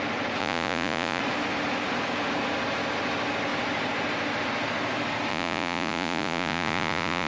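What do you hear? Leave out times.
Heavy truck diesel engine running steadily.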